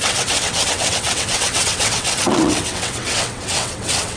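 A paper towel wet with mineral spirits is scrubbed in quick back-and-forth strokes over a lacquer-sealed plywood stencil, rubbing off spray paint. A brief low hum is heard about halfway through.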